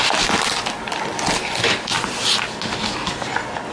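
Mailer packaging rustling and crinkling as cardboard and bubble mailers are handled on a table, with scattered short rustles and light taps, busiest in the first half second.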